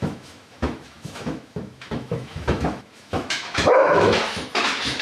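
A hand batting rubber balloons, a light tap about every half second, with a louder, drawn-out call-like sound about three and a half seconds in.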